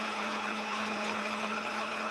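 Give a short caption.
Metal lathe running under a facing cut, its tool feeding across the face of a spinning locomotive driving-wheel blank to take a 1 mm deep recessing cut: a steady motor and gear hum under the hiss of cutting.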